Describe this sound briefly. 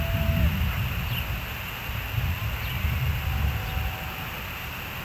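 Gusty low rumble of wind on an outdoor nest-cam microphone, rising and falling, with a few faint, short, high bird chirps.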